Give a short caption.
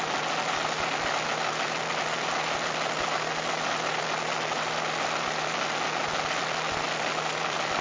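Rolls-Royce Merlin supercharged V12 aero engine running at a steady speed and turning its propeller: a loud, even drone with no revving up or down.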